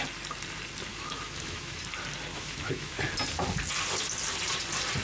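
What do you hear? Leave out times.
Meat and vegetables cooking in broth in a pan on a gas stove: a steady sizzling, bubbling hiss with scattered small pops.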